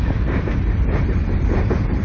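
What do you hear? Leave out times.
Freight cars of a mixed manifest train rolling past.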